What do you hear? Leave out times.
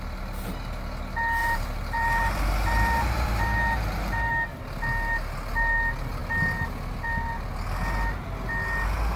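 Foton Lovol FL955F wheel loader's diesel engine running as the machine drives through snow.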